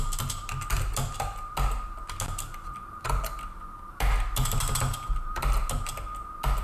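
Computer keyboard typing: irregular runs of keystroke clicks, with short pauses between bursts. A faint steady high tone hums underneath.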